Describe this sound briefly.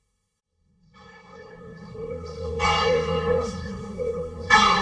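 Church bells pealing.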